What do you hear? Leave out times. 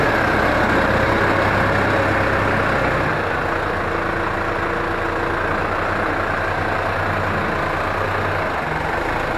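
New Holland tractor's diesel engine running steadily.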